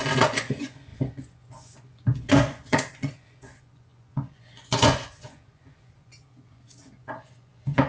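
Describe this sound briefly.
Wide-bladed kitchen knife knocking on a wooden cutting board while garlic cloves are crushed under the blade and chopped, heard as a series of sharp knocks in irregular clusters.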